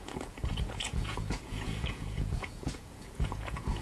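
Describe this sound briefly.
A person chewing a mouthful of pizza with the mouth closed.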